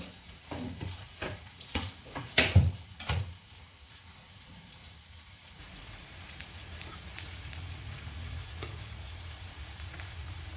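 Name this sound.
frying food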